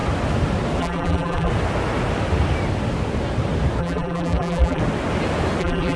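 Steady seaside noise: the constant wash of surf along the beach.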